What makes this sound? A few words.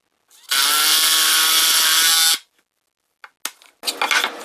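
power drill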